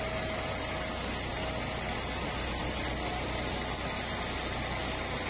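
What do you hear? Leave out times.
Band sawmill running steadily, its blade sawing through a large teak log: a continuous high hiss over a low machine hum.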